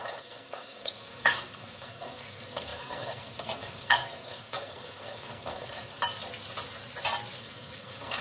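Chopped chilli and garlic sizzling in hot oil in a stainless steel wok, stirred with a spatula that scrapes and knocks against the pan every second or two. The sound cuts out briefly near the end.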